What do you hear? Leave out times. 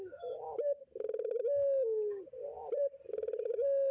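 Male ringneck (Barbary) dove cooing.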